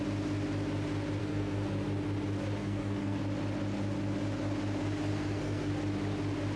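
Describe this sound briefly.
Diesel engines of the Garinko icebreaker tour boat running steadily under way, a loud low drone with a regular throbbing beat, over a hiss of wind and water.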